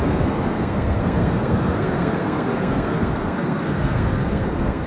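Ocean surf washing and breaking over rocks, mixed with wind buffeting the microphone.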